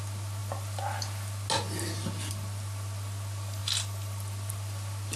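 Kitchen knife cutting boiled pork knuckle meat against a wooden board and plate: scattered light clicks and one sharp knock about a second in, over a steady low hum.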